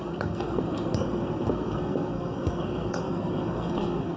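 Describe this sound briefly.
A person chewing a mouthful of food, with scattered soft clicks and smacks of the mouth.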